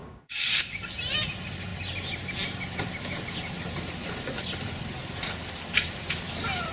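Sulphur-crested cockatoos calling: a string of short squawks and chattering calls, with a few sharp, louder screeches near the middle. The sound cuts out briefly just under half a second in.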